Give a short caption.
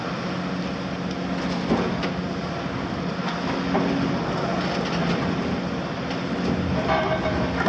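Cat 352F long-front demolition excavator's C13 diesel engine running steadily under hydraulic load, a hum with a higher tone that comes and goes. Over it, concrete cracks and crunches as rubble breaks away and falls from the building.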